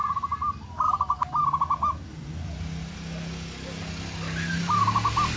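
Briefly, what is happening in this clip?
Zebra dove (perkutut) singing.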